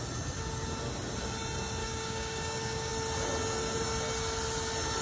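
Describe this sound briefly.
Compact wood router running steadily at high speed, its bit cutting freehand into a wooden sign board.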